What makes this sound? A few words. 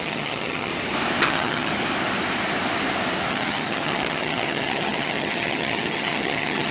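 waterfall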